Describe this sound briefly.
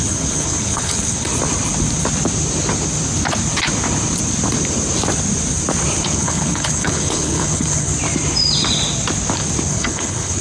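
A toddler's sneakers tapping and scuffing on concrete as he pushes a balance bike along with his feet, an irregular run of soft footsteps. A steady high insect buzz runs underneath.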